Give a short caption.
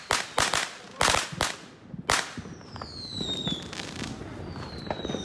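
Firecrackers and fireworks going off on a street: irregular sharp bangs, each with a trailing echo.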